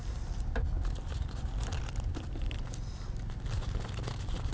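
Eating sounds: chewing, with small crackles and clicks from chopsticks and rice-paper wraps, over a steady low rumble.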